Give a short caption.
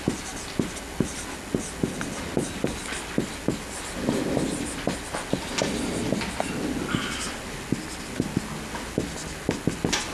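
Marker writing on a whiteboard.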